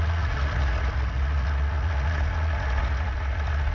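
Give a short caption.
Racing kart engine running hard around a road course, a steady loud drone with wind and tyre rush over it.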